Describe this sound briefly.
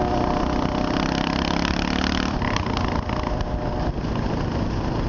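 CCM R30 supermoto's 644 cc Suzuki-based single-cylinder engine running at road speed, its pitch rising and falling several times with throttle and gear changes. Heavy wind rush on the bike-mounted microphone runs under it.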